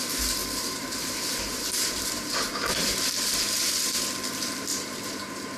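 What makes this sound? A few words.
plastic bag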